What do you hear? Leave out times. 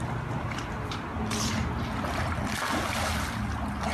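Swimming-pool water sloshing and lapping as children paddle about.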